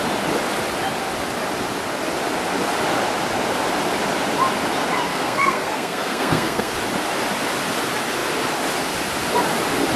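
Ocean surf breaking and washing over a rocky shoreline: a steady, continuous rushing of waves.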